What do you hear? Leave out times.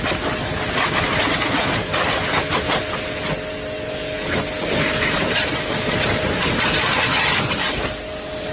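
Yamasu mini pressure washer running, its pump motor humming steadily under the hiss of the high-pressure water jet striking the motorcycle and the tiles. The spray noise swells and dips as the jet is moved.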